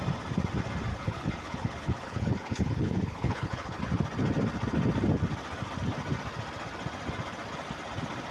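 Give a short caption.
A scooter being ridden on a rough road at about 20 km/h.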